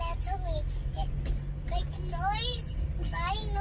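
Steady low rumble of a car driving, heard from inside the cabin, with a young child's high-pitched voice in short bursts of talk or laughter.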